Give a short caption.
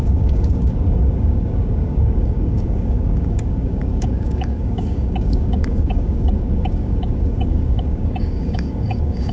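Car driving, heard from inside the cabin: a steady low road and engine rumble.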